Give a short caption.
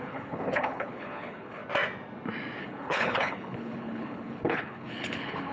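Hand hacksaw cutting through a metal tube held in a vise.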